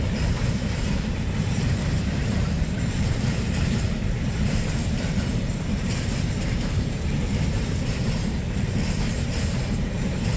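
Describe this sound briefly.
Freight train rolling past.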